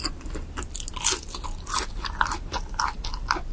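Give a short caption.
Someone chewing and biting crunchy fried food, with many short crisp crunches in quick succession.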